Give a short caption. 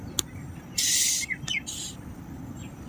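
Birds chirping over a low steady background noise, with three short hissing high bursts and a few sharp clicks.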